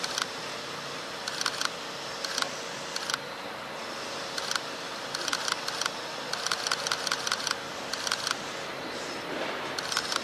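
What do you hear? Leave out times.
Camera shutters firing in rapid bursts.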